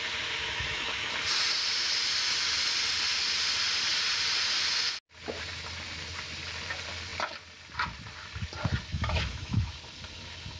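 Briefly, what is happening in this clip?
Sliced okra frying in a skillet with a loud, steady sizzle.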